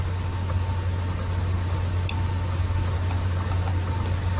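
Steady low hum with an even hiss and a faint steady high tone, with a single faint click a little over two seconds in.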